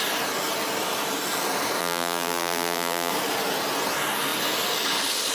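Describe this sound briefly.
Gas brazing torch flame hissing steadily against a cracked cast-iron exhaust manifold while it is being brazed with brass rod.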